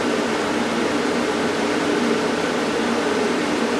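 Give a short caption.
Welder's cooling fan running with a steady hum and hiss, the machine powered up on 220 V.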